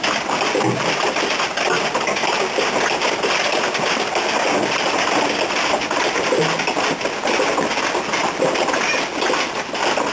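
Water dripping from a leaking ceiling, many irregular drips and splashes a second.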